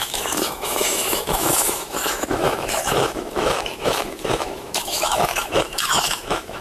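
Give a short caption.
Close-miked biting and crunching of pink translucent candy, with many sharp, irregular crunches as it is chewed.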